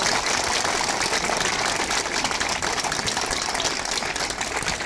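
Crowd applauding: steady, dense clapping that thins out slightly near the end.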